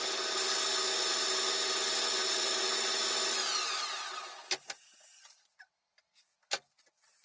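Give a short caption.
Metal lathe at 800 RPM turning steel: a steady motor and gearing whine.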